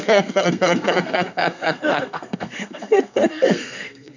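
A person laughing: a quick run of pulsing chuckles, loudest at first, dying away after about three seconds.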